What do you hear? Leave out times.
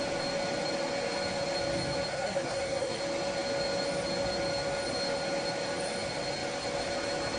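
Metal lathe running with its spindle turning at a steady speed: an even mechanical whine over a hiss of machine noise.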